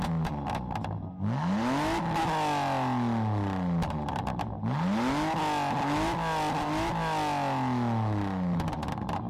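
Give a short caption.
Car engine revved hard again and again, heard at the exhaust: each rev climbs in pitch and slides back down, several times over.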